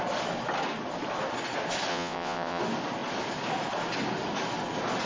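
Bowling alley din: balls rolling down the lanes and pins clattering, with a couple of sharper crashes about a second and two seconds in.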